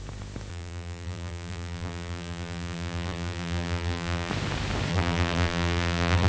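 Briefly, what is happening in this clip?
Crackling hiss with many scattered clicks, getting steadily louder, over a low steady hum.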